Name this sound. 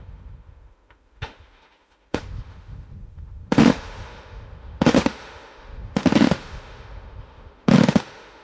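fireworks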